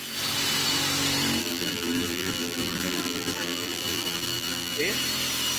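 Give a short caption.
Electric drill boring into a block of wood with a spade bit, its motor whining steadily under load.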